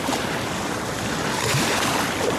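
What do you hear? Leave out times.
Steady rush of wind and surf.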